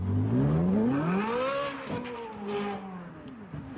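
Ferrari sports car's engine revving hard under acceleration, its pitch climbing steeply for about two seconds, then falling away as the throttle comes off.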